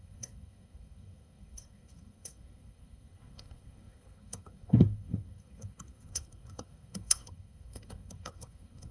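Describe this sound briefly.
Hard plastic clicks and knocks as an action figure is pushed into the cockpit of a toy TIE Fighter.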